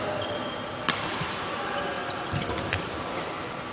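Badminton play: a few sharp racket hits on the shuttlecock and short squeaks of court shoes on the mat, the loudest hit and squeak coming right at the end.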